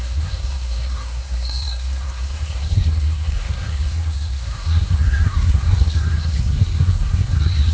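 Wind on the microphone, a low uneven rumble that gets a little louder about two and a half seconds in, with faint scattered bird chirps and short whistled notes throughout.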